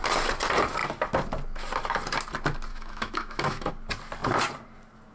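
A cardboard Funko Pop window box being opened and the vinyl figure pulled out of its packaging: a dense run of crackling, clicking and rustling for about five seconds, stopping shortly before the end.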